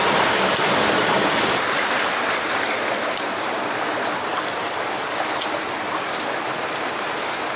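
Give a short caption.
Steady rushing of a small rocky creek, with a few faint sharp clicks scattered through it.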